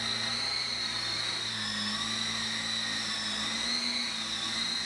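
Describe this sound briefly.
Electric motors and gear train of an E-sky Lama coaxial RC helicopter whining steadily, the pitch wavering slightly up and down with the throttle.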